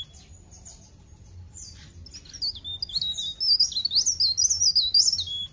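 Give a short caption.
Caged blerengan songbird singing.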